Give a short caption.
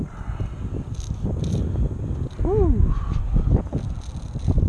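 Rumbling handling noise on a body-worn camera microphone, with scattered small clicks and scrapes from metal pliers working a lure free of a bass's mouth.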